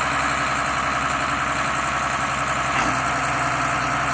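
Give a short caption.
1997 New Holland 8670 MFWD tractor's six-cylinder diesel engine running steadily as the tractor drives across grass.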